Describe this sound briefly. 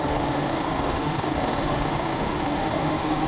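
125cc KZ shifter kart's two-stroke engine at race speed. Its pitch repeatedly climbs and falls as it is worked through the six-speed gearbox into and out of the corners.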